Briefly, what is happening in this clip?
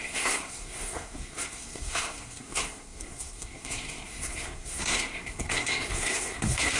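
Footsteps and knocks on a wooden pier's grated walkway.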